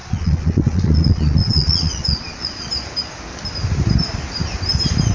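Small birds chirping in quick, short high notes, over an uneven low rumble of wind on the microphone that swells about half a second in and again near the end.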